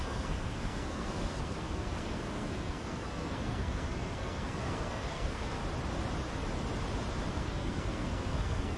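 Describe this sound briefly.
Ocean surf breaking on a rocky shoreline: a continuous wash of noise that swells a little a few times as larger waves come in.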